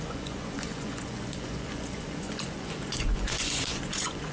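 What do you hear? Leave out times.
Close-up chewing and crunching of fried food.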